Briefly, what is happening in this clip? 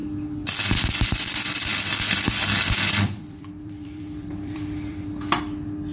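An angle grinder with a flap disc grinds the steel of a pipe wrench part with a steady hiss.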